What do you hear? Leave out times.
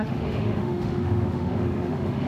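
Outdoor waterfront ambience.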